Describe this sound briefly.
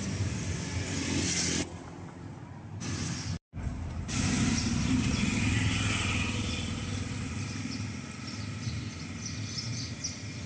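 Steady street traffic noise with repeated light chops of a cleaver shaving the husk off a young green coconut.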